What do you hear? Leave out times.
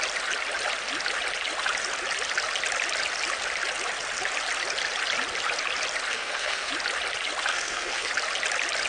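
Aquarium aeration: a steady stream of air bubbles rising and breaking at the water surface, an even bubbling, trickling sound with many fine pops.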